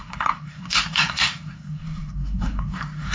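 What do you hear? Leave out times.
Hard plastic toy guns clacking and knocking against each other as they are picked up and handled in a box.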